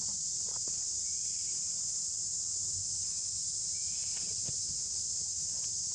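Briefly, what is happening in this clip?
Steady, loud, high-pitched drone of an insect chorus, with scattered short chirping calls over it.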